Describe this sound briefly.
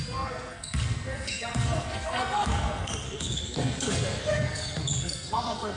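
A basketball bouncing on a hardwood gym floor during play, amid indistinct shouting from players and spectators.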